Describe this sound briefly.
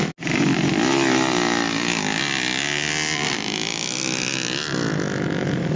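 Off-road motocross bikes racing on a dirt track, several engines revving up and down as riders accelerate and shift past.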